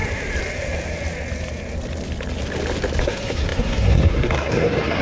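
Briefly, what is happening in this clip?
The 8-inch all-terrain wheels of a BajaBoard S2 Atrax electric skateboard rolling downhill over a dirt and gravel trail, a steady crackling crunch of grit under the tyres with low rumble and scattered small knocks from the bumps.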